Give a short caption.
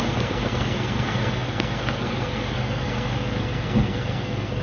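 Car engine running low and steady, heard from inside the car.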